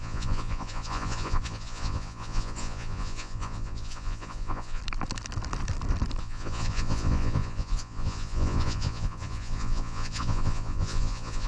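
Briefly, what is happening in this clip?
Skis sliding and scraping over snow on a downhill run, with wind rushing over the camera's microphone.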